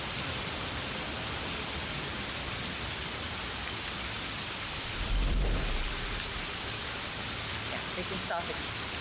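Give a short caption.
Recorded rain from a performance video's soundtrack, played over a hall's speakers.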